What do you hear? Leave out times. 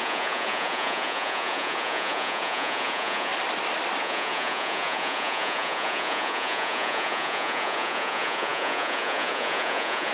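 Small waterfall cascading over rocks in a desert wadi, a steady rush of falling and splashing water.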